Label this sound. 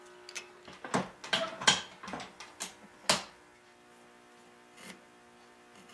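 handsaw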